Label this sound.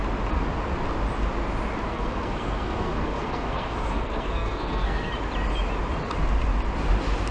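road traffic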